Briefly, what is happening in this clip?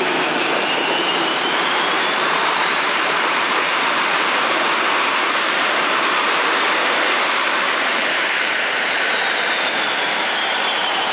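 F/A-18 Hornet's twin jet engines running on the catapult before launch: a loud, steady rush with high whines that slowly rise and fall.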